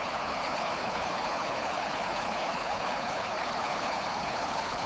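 Flood-swollen Missouri River rushing around bridge piers in a strong current: a steady, even rush of water.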